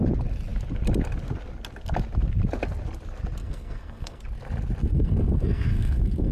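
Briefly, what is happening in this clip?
Wind buffeting the camera microphone and tyres rumbling over a dirt trail as a Scott Voltage downhill mountain bike descends, with sharp clicks and rattles from the bike.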